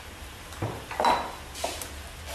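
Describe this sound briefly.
Scattered light metal clicks and clinks, about eight of them.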